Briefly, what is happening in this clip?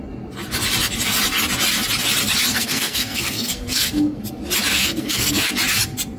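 Baking parchment crinkling and rustling as fingers handle it.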